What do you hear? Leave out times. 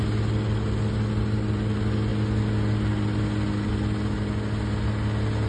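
Allis-Chalmers farm tractor's engine running hard under load as it drags a weight-transfer sled, holding a low, even note that barely changes pitch.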